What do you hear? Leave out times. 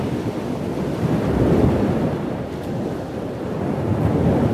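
Ocean surf.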